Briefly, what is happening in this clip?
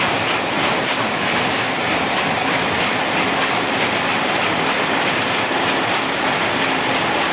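Textile factory machinery running: power looms and yarn winding machines making a steady, rapid mechanical clatter.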